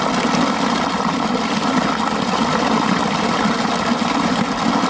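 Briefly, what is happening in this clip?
Water pouring steadily from a pipe and splashing into a shallow concrete gutter.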